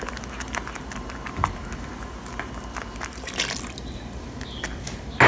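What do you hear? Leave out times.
Cooking utensil clinking and tapping against a pan: scattered light clinks.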